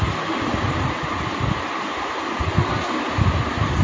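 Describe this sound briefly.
Steady fan-like whir, with a pencil writing on a workbook page and faint low bumps of the book and hand.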